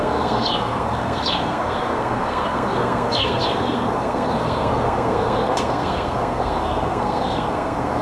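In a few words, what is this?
bird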